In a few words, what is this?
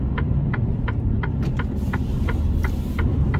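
turn signal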